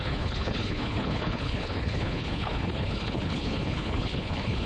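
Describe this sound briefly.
Steady drone of a derny pacing motorbike's engine running just ahead of a racing bicycle, mixed with heavy wind rushing over the camera microphone at racing speed.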